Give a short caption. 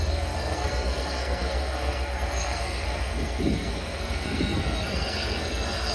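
Diesel-electric locomotive engine, a CFR Class 65 'Jimmy' with a General Motors engine, running with a steady low rumble as the locomotive moves slowly.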